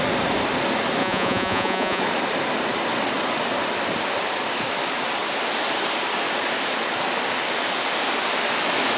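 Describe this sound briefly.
EF210 electric locomotive hauling a container freight train past at speed.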